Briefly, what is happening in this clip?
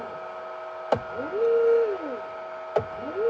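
Small RGBW LED moving-head light moving its head.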